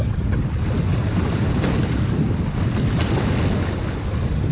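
Wind buffeting the microphone in a steady low rumble, over sea waves washing against the breakwater rocks.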